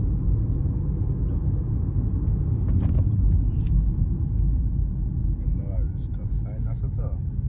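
Steady low road and engine rumble heard inside the cabin of a moving car, with faint voices coming in briefly past the middle.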